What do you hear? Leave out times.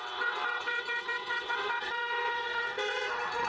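Car horns honking almost without pause as a line of cars drives past, several horns sounding at once and overlapping.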